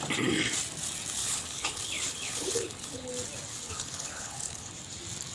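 Clear plastic wrap crinkling as it is slowly peeled off the soil ball of a rooted litchi air-layer, while a dove coos in the background.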